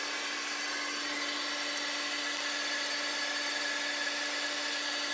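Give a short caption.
Steady machine hum with a constant low tone and a faint high whine.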